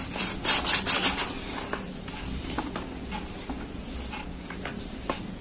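Steel tumbler rim pressed and twisted through a bread slice against a steel plate: a cluster of short rasping scrapes about half a second in, then faint scattered ticks and rustles as the crust is pulled away.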